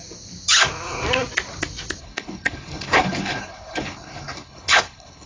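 Shih Tzu puppies moving about in a wire cage: three short sharp animal sounds, about half a second in, near the middle and about four and a half seconds in, and a quick run of light clicks and taps from paws on the cage in between. A steady high insect buzz runs underneath.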